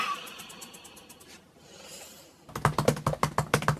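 Fast typing on a laptop keyboard, a quick run of key clicks starting about two and a half seconds in, after a brief noise at the very start and a few faint ticks.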